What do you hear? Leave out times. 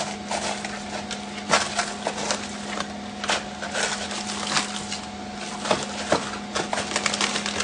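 Plastic-bagged frozen meat packs being moved and stacked in a chest freezer: irregular crinkling of plastic and sharp knocks of hard frozen packs against each other, a few louder ones scattered through.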